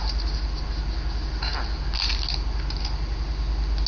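Foil trading-card pack being torn open and its wrapper crinkled, a few sharp crinkles with the loudest about two seconds in, over a steady low electrical hum.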